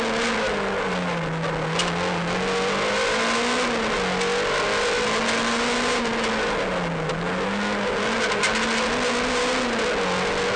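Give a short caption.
Rally car engine heard from inside the cabin, driven hard on a stage. Its pitch climbs and drops sharply over and over through gear changes and lifts, and is held high through the longer straights. Road and tyre noise run underneath.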